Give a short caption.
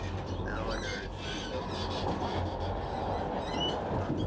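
Amsterdam tram running along its rails, heard from inside the car: a steady rumble of wheels and motors, with a few brief high squeaks from the wheels.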